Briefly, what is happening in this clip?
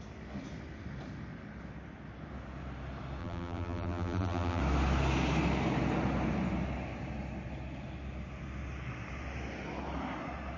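Road traffic passing close by: trucks and cars go past one after another, engine and tyre noise swelling and fading with each pass.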